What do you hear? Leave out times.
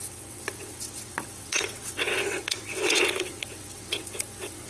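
No. 4 fly press coming down on a 4 mm steel gate hinge in a V-block to bend its welded tabs apart.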